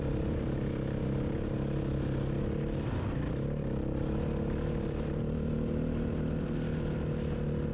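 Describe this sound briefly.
Dirt bike engine running under way at a fairly steady speed.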